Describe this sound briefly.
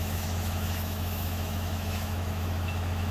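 A heavy engine idling steadily: a low, even hum with a constant hiss over it.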